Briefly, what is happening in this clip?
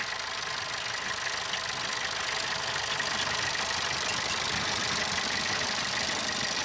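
Vintage tractor engine running steadily as the tractor plows snow with a front blade.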